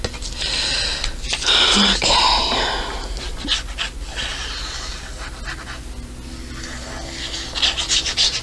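Paper rustling as a printed sheet is handled, and a precision-tip craft glue bottle squeezed onto it, heard as two spells of soft, scratchy hiss with small clicks.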